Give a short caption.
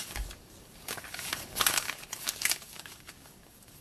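Thin plastic polybag crinkling as it is handled, in a few short scattered crackles.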